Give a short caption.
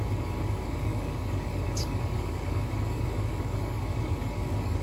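Trane gas furnace's draft inducer motor running with a steady low hum during an ignition attempt that fails because the hot surface igniter gets no power.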